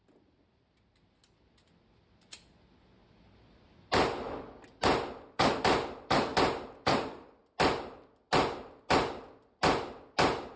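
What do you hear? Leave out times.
Glock pistol fired in an indoor shooting range.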